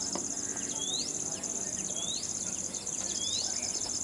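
Steady high-pitched insect trill, with a short rising chirp repeating about once a second and a faint click a moment in.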